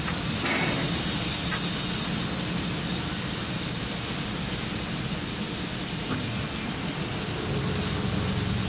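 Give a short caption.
Steady machinery hum with a high hiss inside the operator's cab of a 12-ton jib crane at work loading sand, broken by about four sharp clicks or knocks.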